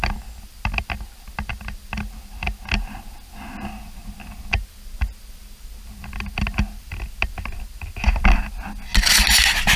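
Water lapping and slapping against the plastic hull of an Ascend FS12T fishing kayak, heard close to the hull as irregular small knocks over a low rumble. A louder burst of noise comes near the end.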